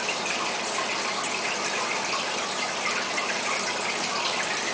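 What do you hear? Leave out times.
Aquarium water running and splashing steadily: an even, unbroken hiss that is bright rather than deep, as from the tank's filter return or aeration.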